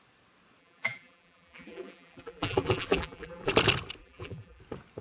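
A hand handling a small glass bowl on a wooden board, with clicks and light knocks of glass on wood. There is one sharp click about a second in, then a quick cluster of clicks and rubbing in the middle, thinning to a few scattered clicks.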